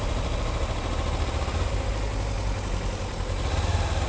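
Motorcycle engine idling and creeping along in stop-and-go traffic, a steady low rumble.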